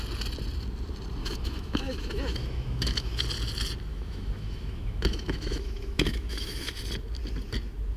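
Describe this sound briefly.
Bicycle tyres rolling and scraping over snow-dusted paving stones, with repeated short scrapes and knocks from the bike, over a steady low rumble of wind on the microphone.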